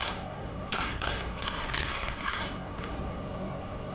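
Computer keyboard typing: key clicks at the start, then a quick run of keystrokes from about one to three seconds in. A faint steady hum sits underneath.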